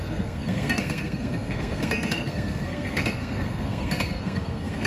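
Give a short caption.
Double-stack intermodal well cars of a freight train rolling past close by: a steady rumble with an even run of clickety-clack as the wheels cross rail joints.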